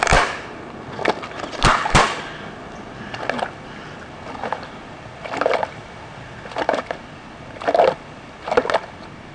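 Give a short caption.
An American alligator's jaws crunching a turtle's shell to bits.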